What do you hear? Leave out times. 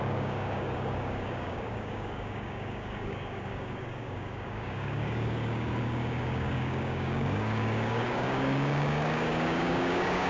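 Chevy ZR2's engine heard from under the truck while driving.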